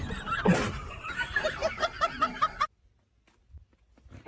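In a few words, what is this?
animal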